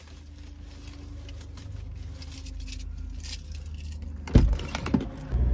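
Car cabin with a low steady engine hum and keys jangling, then a sharp thump and a few clicks about four and a half seconds in as the car door is opened to get out, followed by a low rumble.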